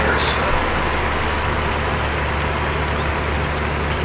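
Steady whooshing noise with a low hum under it, like the cooling fans of bench test equipment, and a brief hiss about half a second in.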